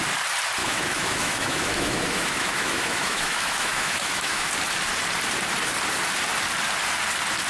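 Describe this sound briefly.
Steady rain falling.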